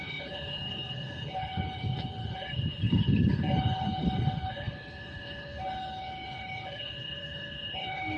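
Steady pitched tones that step from one pitch to another, with a loud low rumble about three seconds in; near the end an approaching train's horn begins to sound.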